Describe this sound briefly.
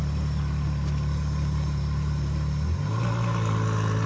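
Supercar engines.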